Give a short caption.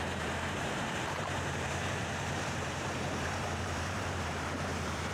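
Inland cargo ship passing, its 800 hp Caterpillar diesel giving a steady low drone under the rush of churning water from the bow wave.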